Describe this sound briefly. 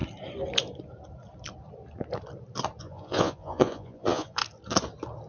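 Close-miked chewing of mouthfuls of rice, with many sharp, irregular mouth clicks and crunches.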